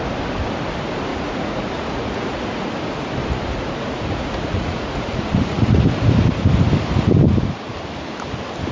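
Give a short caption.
Strong, gusty wind buffeting the microphone and rustling through the trees' fresh spring leaves. The gusts swell and fade.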